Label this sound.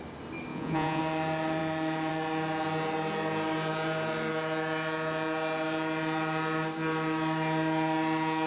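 train horn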